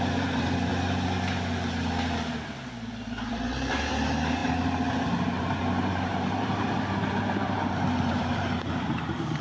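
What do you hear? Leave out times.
Caterpillar D6R XL bulldozer's diesel engine running hard at close range.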